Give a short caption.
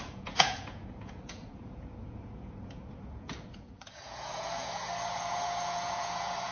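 A few clicks and knocks.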